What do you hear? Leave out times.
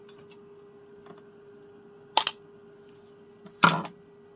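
A few scattered sharp metal clicks and knocks as the steel case of an old valve radio is unscrewed and opened with a screwdriver.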